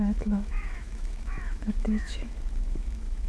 sonopoetic path, Maribor, Slovenia - walking poem
snow, walk, spoken words, soreness and redness